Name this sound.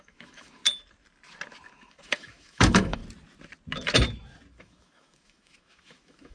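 jack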